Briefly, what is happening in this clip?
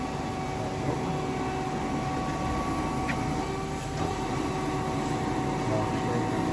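Powered-up Okuma V80R CNC vertical lathe humming steadily, a constant machine tone over an even noise, with no cutting or impacts.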